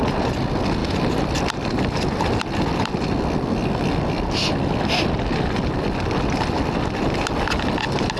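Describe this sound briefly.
Wind rushing over the camera microphone and the rumble of knobby tyres on a dirt trail, from a Moots Mooto-X RSL mountain bike descending at speed. Scattered clicks and rattles come as the bike jolts over the rough ground.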